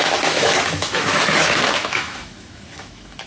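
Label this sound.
paper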